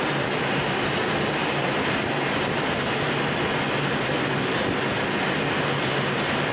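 Steady rumbling noise inside an R142 New York City subway car, with a low hum running under it.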